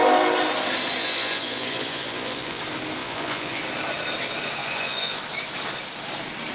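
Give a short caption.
A freight train's lead locomotive, a BC Rail GE C40-8M diesel, sounds its horn in two long blasts as it approaches.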